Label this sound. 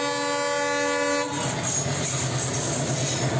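diesel locomotive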